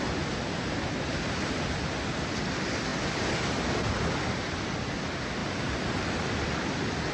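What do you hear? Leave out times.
Small surf breaking and washing up onto a sandy beach.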